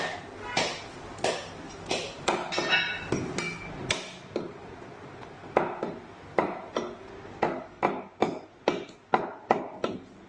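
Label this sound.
cleaver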